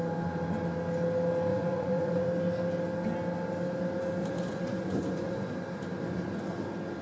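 Electric train running, heard from inside the carriage: a steady rolling rumble with a steady motor whine that sinks slightly in pitch and fades about two thirds of the way through.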